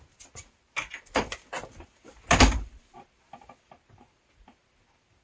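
Wooden knocks and clunks from firewood being taken out of a wood box, with one heavy thump a little under two and a half seconds in, then fainter taps that die away.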